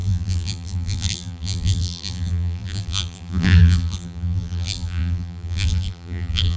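Screwdriver turning a small screw in a slingshot's metal band clamp, giving irregular light metallic clicks and scrapes as the flat rubber band is clamped tight onto the fork tip. One louder bump about halfway through.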